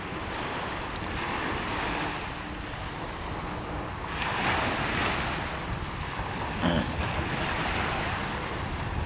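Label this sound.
waves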